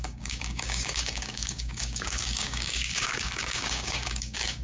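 Foil wrapper of a Magic: The Gathering booster pack crinkling and crumpling in the hands as the pack is opened and the cards are pulled out, in a run of irregular crackles.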